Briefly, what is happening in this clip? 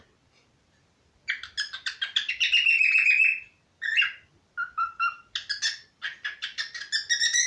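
Cockatiel calling.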